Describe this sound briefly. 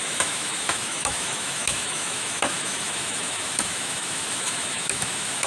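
Steady rushing of river water.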